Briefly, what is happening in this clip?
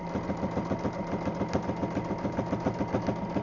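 Domestic sewing machine stitching a curved shape through a quilt sandwich during ruler-work quilting, guided along an acrylic template.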